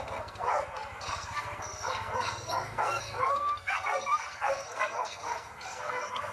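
A pack of hunting dogs yelping, barking and whining, many voices overlapping in quick, high calls, as the leashed dogs strain during a wild boar hunt.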